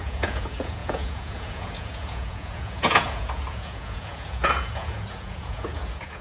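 Stir-frying in a steel wok: wooden chopsticks tap and scrape against the pan in light clicks, with two louder knocks about three and nearly four and a half seconds in, over a steady low hum. The sound stops abruptly shortly before the end.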